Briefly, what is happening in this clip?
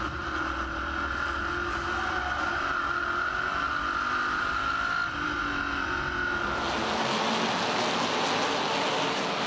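An SK Modified race car's engine running hard and steady, heard through an in-car camera.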